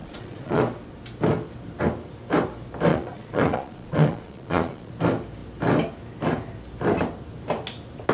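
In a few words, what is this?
can opener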